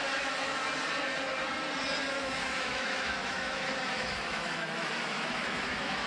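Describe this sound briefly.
A pack of 100cc two-stroke Formula A racing kart engines running at high revs. The sound is a steady, continuous note made of several engine pitches that rise and fall together as the karts race close together.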